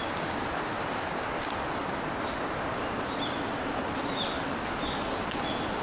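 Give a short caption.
Small birds chirping in short, scattered calls over a steady outdoor hiss.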